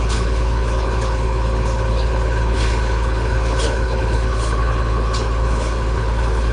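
A steady mechanical hum with a strong low drone and several constant tones above it, broken only by a few faint clicks.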